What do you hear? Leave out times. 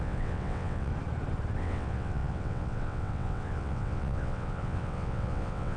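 Royal Enfield Classic 350's single-cylinder engine running at road speed under way, its pitch wandering slightly with the throttle.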